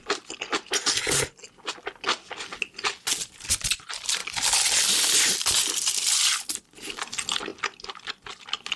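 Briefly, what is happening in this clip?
Close-miked wet eating sounds: mouthfuls of spicy stew chewed and slurped, with many short smacking clicks and a few longer slurps. Chopsticks and a spoon scrape against the metal pot.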